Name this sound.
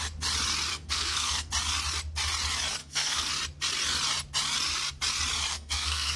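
foam sprayer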